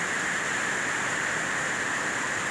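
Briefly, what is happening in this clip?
Fast, swollen river water rushing and churning over rocks in a steady, unbroken rush.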